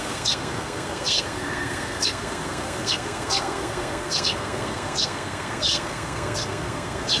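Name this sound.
bird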